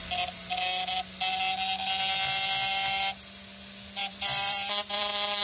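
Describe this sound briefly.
Flex shaft rotary tool running with a small diamond cutting disc, which whines and hisses louder in three bouts as it cuts grooves into the metal piece.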